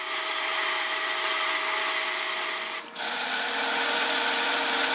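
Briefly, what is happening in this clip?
Pegas scroll saw running steadily, its reciprocating number five reverse-tooth blade cutting through a piece of wood.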